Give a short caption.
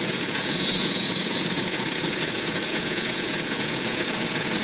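Arzum Prokit 444 food processor's motor running steadily, its blade chopping bread and greens fed down the feed tube.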